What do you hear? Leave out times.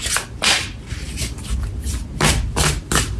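A deck of tarot cards shuffled hand to hand: faint, irregular flicks and slides of cards.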